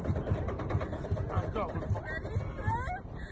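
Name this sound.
wind noise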